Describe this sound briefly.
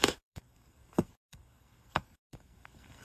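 Close-up handling of makeup packaging and a fabric makeup bag: clicks, taps, scrapes and rustles of plastic cases, such as a false-lash case and an eyeshadow palette, in short bursts cut off abruptly between edits.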